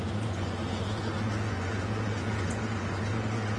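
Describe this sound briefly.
Steady low electrical-sounding hum with an even hiss over it: the room's background tone between remarks, unchanging throughout.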